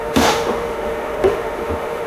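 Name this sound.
plastic parts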